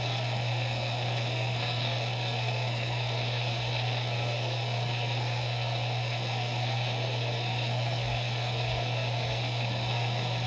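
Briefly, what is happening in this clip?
Maxtor MaXLine Plus II 7200 RPM hard drive spinning at speed: a steady hum with an even hiss above it, and no seek clicks.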